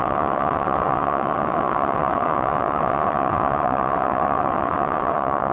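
Rushing water of a mountain river, a steady unbroken rush with no change in level.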